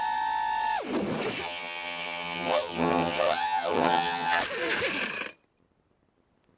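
Small 200-size FPV racing quadcopter's brushless motors and propellers whining, the pitch rising and falling in waves with throttle changes and a quick rising sweep in the middle. The sound cuts off abruptly about five seconds in.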